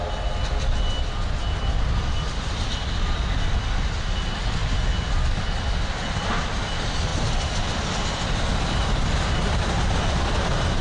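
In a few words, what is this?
train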